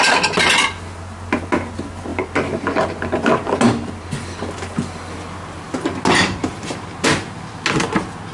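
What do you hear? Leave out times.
Plastic containers and dishes clattering and clicking as they are loaded into a dishwasher rack.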